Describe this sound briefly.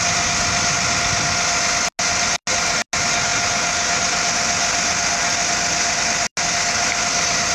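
Idling buses running with a steady engine hum, ventilation hiss and a thin steady whine.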